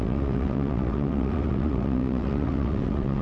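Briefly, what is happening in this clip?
Rental go-kart engine running at racing pace, heard from the driver's seat, its pitch rising and falling gently with the revs through the corners.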